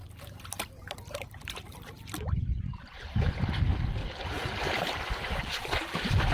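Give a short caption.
Water sloshing and splashing as someone wades through shallow floodwater pushing a metal pot.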